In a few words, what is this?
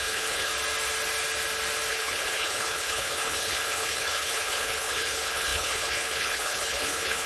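pressure washer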